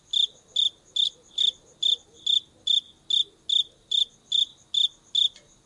Crickets under the night sky Recorded on a Tascam dr-40 Recorder.
OWI, Insects, Crickets